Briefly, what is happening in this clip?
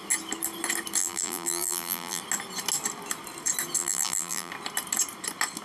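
A metal fork clicking and scraping against a ceramic plate in quick, irregular strokes while shredding slow-cooked meat off the bone.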